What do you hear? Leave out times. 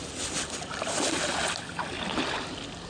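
Pond water sloshing and lapping softly around a man wading chest-deep and working a long pole.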